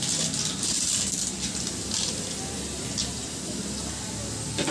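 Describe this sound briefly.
Vegetables sizzling in a black steel wok as they are stir-fried.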